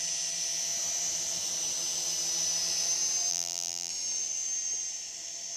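DWI X35 quadcopter's motors and propellers whining in flight, a steady high-pitched whine that rises slightly in pitch about three and a half seconds in, then grows a little quieter.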